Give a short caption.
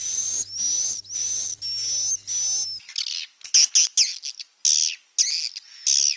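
Swiftlets twittering.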